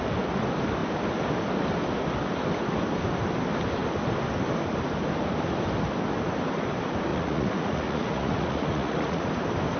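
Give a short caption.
River water rushing steadily over a pebble and stone bed, an even, unbroken rush.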